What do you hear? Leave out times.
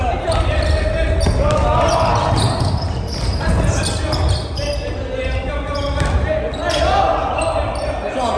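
Live sound of a basketball game on a hardwood gym court: players shouting and calling to each other, with the ball bouncing on the floor, echoing in the large hall.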